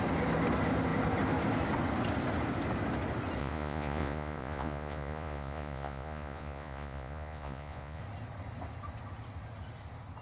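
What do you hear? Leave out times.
Milwaukee Road EMD NW2 switcher's V12 two-stroke 567 diesel engine running as the locomotive and a caboose pass close by, with wheels clicking over the rail joints.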